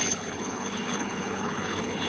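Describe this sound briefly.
Small aircraft's engine running with a steady drone.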